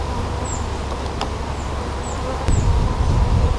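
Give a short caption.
Honey bees buzzing steadily around an open hive.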